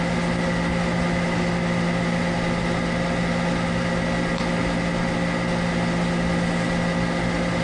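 Steady low electrical hum over a faint hiss, with a single sharp click about four seconds in.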